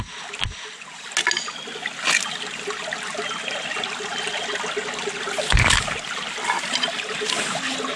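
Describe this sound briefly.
Hammer striking a steel chisel to split a layered rock slab, sharp metallic taps coming in quick runs of several, with scraping of rock and pebbles as the pieces are shifted. A shallow stream trickles steadily over the stones underneath.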